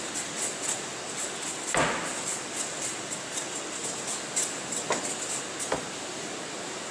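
Kitchen knife blade scraping the skin off a carrot in repeated short, faint strokes. A sharp knock about one and a half seconds in, with two fainter knocks later.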